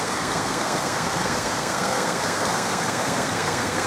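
Steady rush of falling and splashing water, an even hiss with no breaks.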